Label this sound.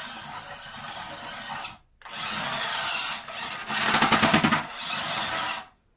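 RC car motor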